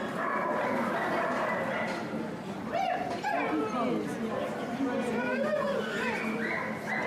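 Dogs barking and yelping now and then over the chatter of people.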